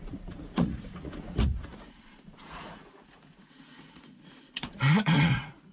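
Knocks and clatter inside a stationary rally car's cabin as the co-driver gets out through the passenger door, with sharp knocks about a half and one and a half seconds in, then a knock and a short voice sound with a wavering pitch about four and a half seconds in.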